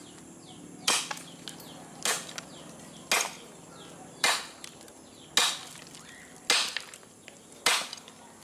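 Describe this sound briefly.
A golok (bone-chopping machete) blade striking a very hard rock.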